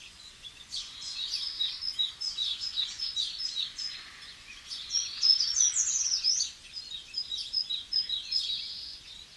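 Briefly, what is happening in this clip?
Small songbirds singing and chirping.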